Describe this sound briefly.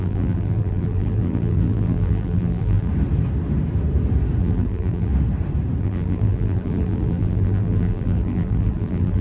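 Inside a Metro Trains electric suburban train running at speed.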